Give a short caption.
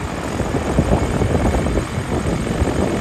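Engine and propeller of an Evektor light-sport airplane running at taxi power as it rolls past.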